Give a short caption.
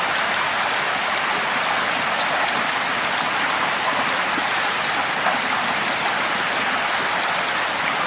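Steady rain: an even hiss with a few faint drop ticks.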